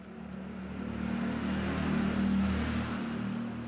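A motor vehicle passing by, its engine hum and road noise swelling to a peak about two and a half seconds in and then fading away.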